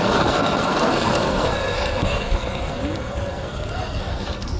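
Axial SCX10 Pro RC rock crawler's electric motor and geared drivetrain whining steadily as it climbs a rock slab.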